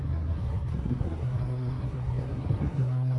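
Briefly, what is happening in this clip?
A small passenger boat's engine drones steadily underway, with water rushing along the hull and wind on the microphone.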